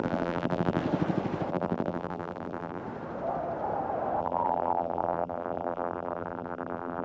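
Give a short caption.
City ambience: a steady rumble of traffic with distant sirens wailing, their pitch slowly rising and falling and overlapping.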